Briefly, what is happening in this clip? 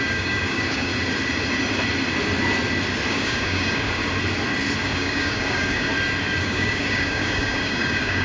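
Diesel train running on a 1 in 50 climb: a steady low engine rumble with several steady high whining tones over it, the level holding even throughout.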